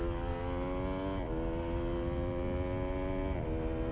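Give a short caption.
IMR GP20 pitbike engine revving hard on a lap, its pitch climbing through each gear and dropping back at every shift or lift for a corner, over and over.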